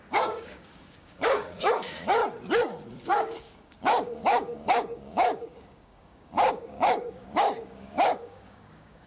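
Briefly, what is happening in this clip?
A dog barking over and over, in quick runs of two to five sharp barks with short pauses between them.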